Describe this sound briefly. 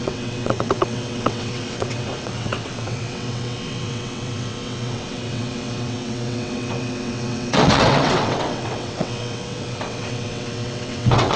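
Steady electrical hum.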